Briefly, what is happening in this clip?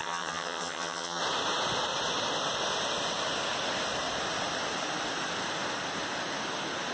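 Small waterfalls spilling over rock ledges into pools.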